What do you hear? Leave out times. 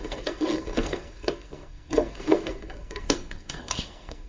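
Domestic electric sewing machine stitching a short, close zigzag, its needle going up and down in quick ticks that stop and start as the fabric is guided round a tight curve.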